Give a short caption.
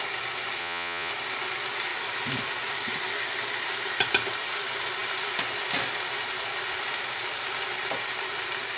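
Meat and cassava chunks sizzling as they fry in an aluminium pressure-cooker pot, stirred with a wooden spoon. There are a few sharp knocks of the spoon against the pot.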